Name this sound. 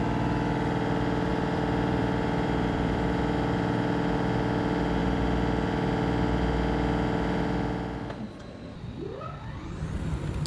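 shop machinery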